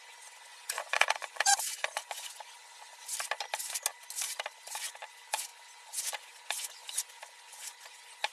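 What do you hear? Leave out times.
Metal mesh sieve tapped and shaken over a stainless steel mixing bowl as flour is sifted into cake batter: rapid, irregular metallic clicks and rattles, coming in clusters.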